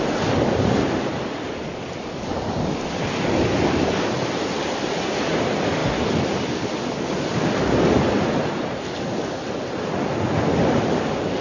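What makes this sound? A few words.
wind and waves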